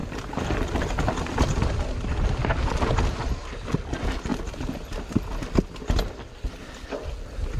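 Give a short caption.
Mountain bike descending a rocky dirt trail: wind buffeting the microphone with a heavy rumble, while the tyres crunch over stones and the bike rattles and knocks over bumps.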